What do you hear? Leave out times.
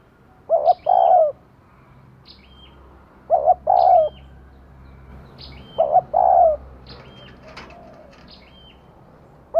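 Female spotted dove cooing, the call a hen uses to draw in males.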